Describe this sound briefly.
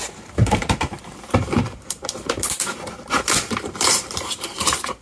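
Cardboard Pokémon TCG collection box being picked up and turned over in the hands.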